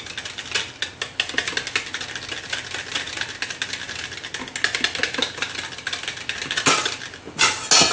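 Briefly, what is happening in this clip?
Wire whisk beating egg yolks into a warm cream cheese batter in a bowl: a fast run of light clicks of the whisk against the bowl, broken by a few louder knocks and clinks.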